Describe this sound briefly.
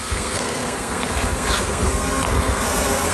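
A cluster of honeybees buzzing on a wild comb held close, a steady faint hum.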